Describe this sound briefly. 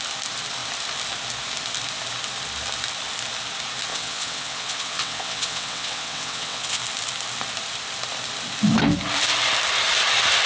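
Soft-tofu and zucchini pancake batter frying in oil in a pan: a steady sizzle flecked with small pops.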